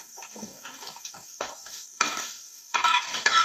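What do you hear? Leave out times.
Metal slotted spoon scraping and clinking against a metal frying pan as fried carrots and raisins are scraped out of it.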